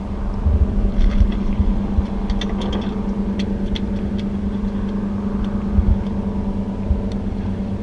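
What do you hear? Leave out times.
Boat engine idling with a steady low hum, wind buffeting the microphone in gusts.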